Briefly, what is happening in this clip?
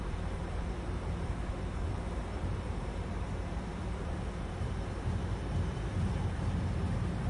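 Red San Diego Trolley light-rail cars running close by: a steady low hum.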